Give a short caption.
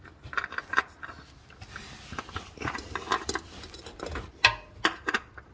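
Hands fitting a new spin-on oil filter to a Toyota Corolla engine and turning it on by hand: scattered clicks, taps and knocks of metal and plastic.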